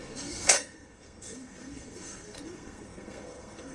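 A single sharp metallic clank about a second in, with a brief ring, as a steel plate of bowls is settled onto the metal stand inside a steel kadai. Fainter handling noise follows.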